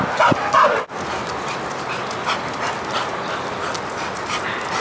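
A playing dog making short whimpering sounds for about the first second, cut off suddenly. Then a steady hiss with faint, evenly spaced soft ticks.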